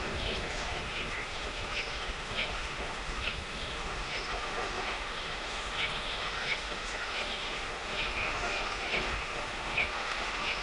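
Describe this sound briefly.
Bush ambience.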